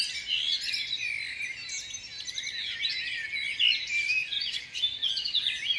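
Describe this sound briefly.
A chorus of many small songbirds chirping and singing at once, dense and continuous with overlapping high calls.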